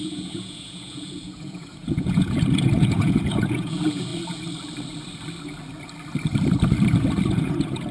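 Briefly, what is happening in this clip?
Scuba diver breathing through a regulator underwater.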